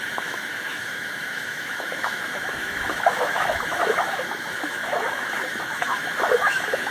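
Small splashes and trickling of river water as a person scoops it with their hands at the shallow edge, in scattered short plops, over a steady high-pitched hum.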